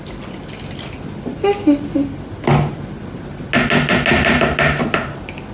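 A toddler crying in short bursts: a few brief whimpers, then a sudden louder cry and a rapid run of sobbing pulses in the second half.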